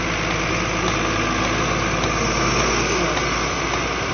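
Wheeled excavator's diesel engine running steadily as the machine works the dirt mound, with a faint knock near the end.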